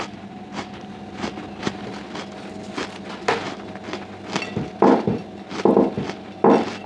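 Close-miked mukbang eating sounds: small clicks and taps while food is handled and chewed, then four or five louder smacks in the second half.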